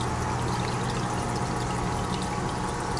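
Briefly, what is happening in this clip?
Aquarium filter returning water to the tank: a steady trickle with a low hum.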